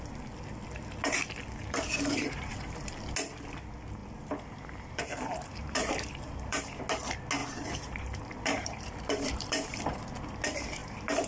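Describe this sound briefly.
A spatula stirring chicken pieces, gizzards and liver in sauce in a pan, knocking and scraping irregularly against the pan, with a light sizzle underneath.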